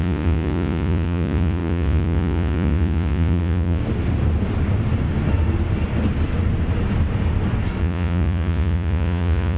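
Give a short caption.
Covered hopper cars of a Norfolk Southern freight train rolling past close by: a steady low rumble of steel wheels on rail.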